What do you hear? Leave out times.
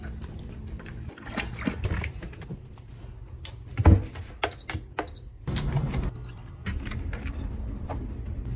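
Tap water running and splashing during a dog's bath.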